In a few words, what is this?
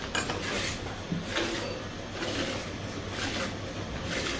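hand milking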